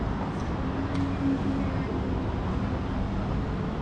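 Road traffic rumbling steadily, with a faint hum held for about two seconds near the start.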